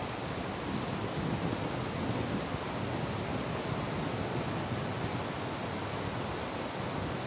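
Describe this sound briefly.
Ocean surf breaking on a sandy beach.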